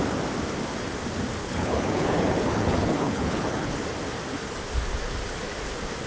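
Thunderstorm: a steady rushing hiss with rolling low rumbles of thunder, the deepest and loudest about four and a half seconds in.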